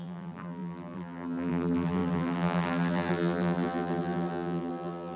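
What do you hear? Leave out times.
A motor vehicle passing on the road.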